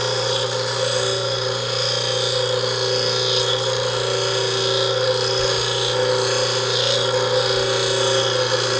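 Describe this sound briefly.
Bench grinder running with its abrasive wheel cutting into the steel shaft of a screwdriver: a steady grinding noise over the motor's even hum, unbroken throughout.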